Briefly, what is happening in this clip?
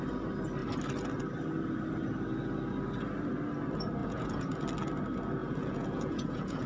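Kubota KX91-3 mini excavator's diesel engine and hydraulics running steadily while the boom and log grapple work, heard from the operator's seat.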